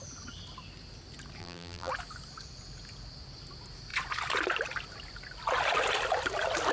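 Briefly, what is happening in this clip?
Shallow stream water splashing and sloshing as a large fish is handled in it.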